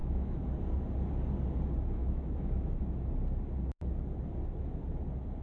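Steady low rumble of a vehicle on the move. It cuts out for an instant about four seconds in.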